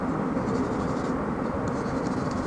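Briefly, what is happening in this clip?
Scratchy rubbing and scrubbing of a bristle cleaning brush and fingers on the metal parts of a stripped 30 bore TT pistol.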